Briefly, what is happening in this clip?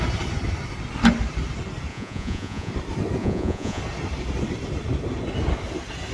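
Diesel engine of a Volvo wheeled excavator running steadily as the machine drives, a low rumble.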